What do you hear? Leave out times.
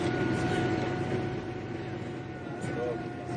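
Steady engine and road noise heard from inside a moving vehicle, with a thin steady whine running through it.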